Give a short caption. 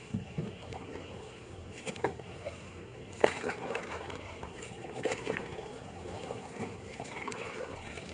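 Shallow canal water sloshing and splashing as an electrofishing pole and round dip net are worked through it.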